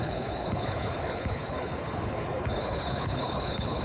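A basketball being dribbled on a hardwood gym floor, a few separate bounces over the steady, echoing din of a large gym with players and spectators.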